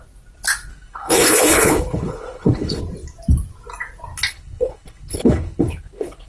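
Fingers squishing and mixing soft, starchy rice with mashed vegetables on a steel plate: a series of short wet squelches and clicks, with a longer noisy stretch about a second in.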